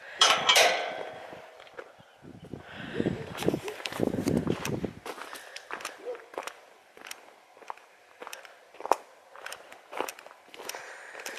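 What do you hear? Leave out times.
Footsteps on a gravel track.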